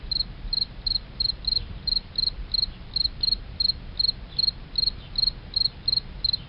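Short, high insect-like chirps, about three a second, over a low rumble; they cut off suddenly near the end.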